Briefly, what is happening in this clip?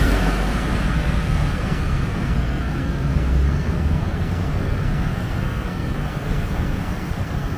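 Street traffic: a steady low rumble of vehicles.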